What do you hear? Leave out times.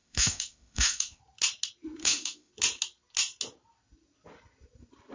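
Die-cast metal toy ring cap gun firing a paper-and-plastic ring cap.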